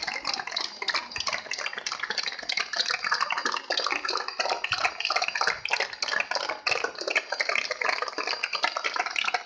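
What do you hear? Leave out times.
Large crowd applauding without a break, a dense wash of many hands clapping.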